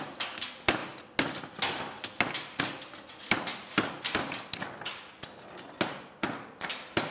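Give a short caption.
Metal brake shoes and their springs knocking and clattering against wooden workbenches.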